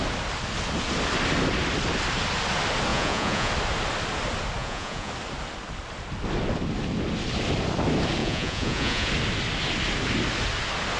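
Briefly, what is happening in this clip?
Wind buffeting the microphone over the rushing wash of sea water at the bow of a square-rigged brigantine under sail.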